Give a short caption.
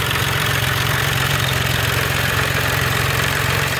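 Volkswagen-Audi 30-valve V6 idling with a knock, which the owner takes for a rod knock.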